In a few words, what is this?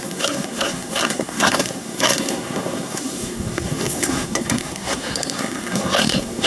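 fishing reel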